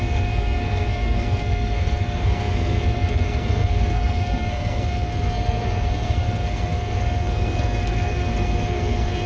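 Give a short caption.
Gleaner R62 combine harvester running steadily while harvesting wheat, heard from inside its cab: a low, even drone of engine and machinery with a constant mid-pitched whine over it.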